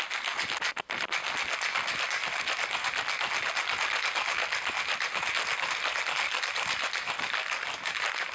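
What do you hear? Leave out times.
Ice cubes rattling in a metal cocktail shaker shaken fast and rhythmically, chilling a Mai Tai of rum, orange liqueur, orgeat and lime juice.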